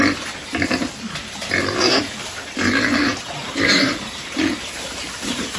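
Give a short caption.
A group of pigs grunting as they feed together at a trough.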